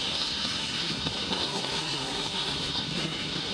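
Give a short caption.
Heavy utility truck's diesel engine running steadily, an even rumble and hiss with no distinct knocks or changes.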